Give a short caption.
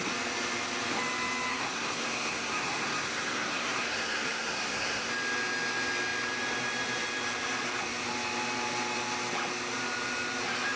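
Rotozip spiral saw running steadily as the spindle of a home-made CNC router, cutting into a sheet. Over it.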